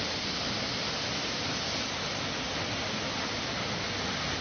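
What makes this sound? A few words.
noise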